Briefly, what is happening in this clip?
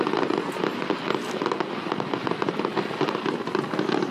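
A fireworks display going off continuously.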